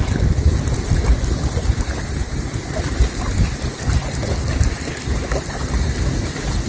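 Rain falling on a river, with gusts of wind buffeting the phone's microphone in an uneven low rumble, and faint scattered ticks of drops over a steady hiss.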